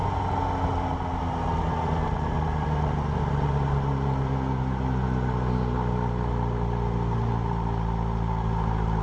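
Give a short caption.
Yamaha motorcycle engine running at low town speed, heard close up from the handlebars.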